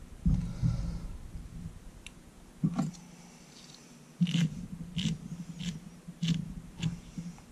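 Small handling noises at a fly-tying vise: a couple of soft knocks, then from about halfway a series of short clicks and taps.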